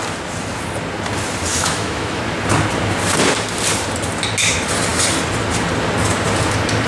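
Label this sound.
cardboard box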